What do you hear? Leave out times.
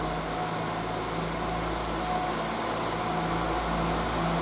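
Two coupled Class 172 Turbostar diesel multiple units pulling away under power, their underfloor diesel engines running with a steady note.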